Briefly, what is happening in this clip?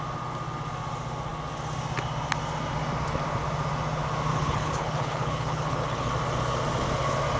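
CSX diesel freight train passing.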